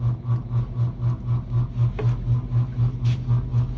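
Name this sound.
motor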